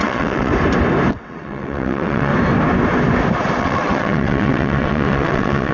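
A car driving along a paved road: steady engine and tyre noise with a low hum. It drops away sharply about a second in, then builds back up.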